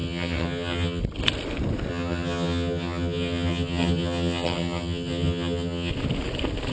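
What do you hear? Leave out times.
Wind buffeting the camera microphone, mixed with mountain bike tyres rolling and crunching over loose gravel on a fast downhill run.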